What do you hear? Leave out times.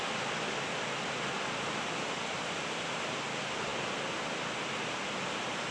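Nunobiki Falls, a tall single-drop waterfall, falling steadily: an even hiss of water that does not change.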